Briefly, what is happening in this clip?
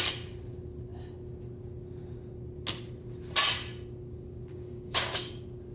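Barbell loaded with 25 lb iron plates knocking and clanking during reverse-grip power cleans to a press: a dozen or so short, sharp sounds at irregular spacing.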